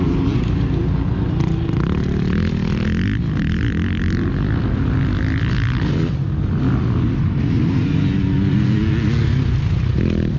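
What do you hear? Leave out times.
Motocross bike engines revving on a dirt track, the pitch repeatedly rising and falling with throttle and gear changes.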